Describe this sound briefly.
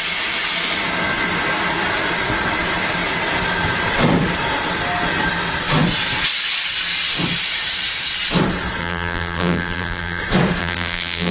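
Steam locomotive blowing off a loud, continuous hiss of steam from its open cylinder drain cocks.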